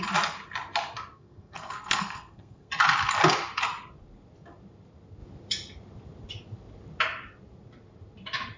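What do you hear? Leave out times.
Metal clinking and scraping from the refrigerator's vacuum can as it is seated and fastened by hand at its top flange.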